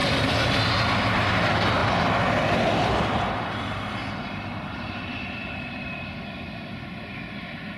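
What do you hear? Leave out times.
A jet airliner's engines give a steady hum overhead.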